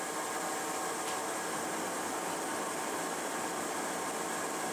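1969 Lucas 42B-120 horizontal boring mill running with its 48 by 98 inch T-slotted table traversing on power feed: a steady, even mechanical hum with several steady tones.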